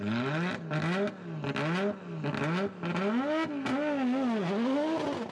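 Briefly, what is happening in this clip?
Audi Quattro S1 Group B rally car's turbocharged five-cylinder engine idling.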